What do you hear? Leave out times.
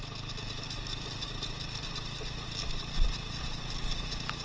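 Two-wheel-drive all-terrain motorcycle's engine running steadily under way.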